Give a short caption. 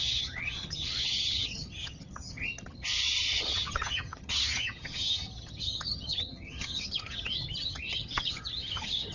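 A flock of house crows calling over one another while squabbling over food.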